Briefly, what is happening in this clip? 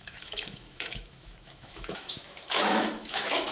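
A toilet bowl clogged with toilet paper, water sloshing and splashing as a foot stamps down into it, with the toilet flushing. First a few scattered knocks.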